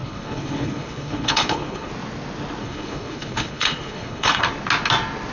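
Allen wrench clicking against a bolt and a black steel futon hinge while the bolt is tightened by hand: several small metallic clicks, mostly in pairs, over a steady hiss.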